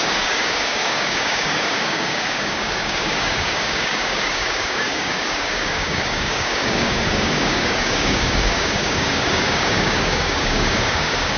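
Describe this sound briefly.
Heavy rain pouring down steadily: a dense, even hiss of falling drops.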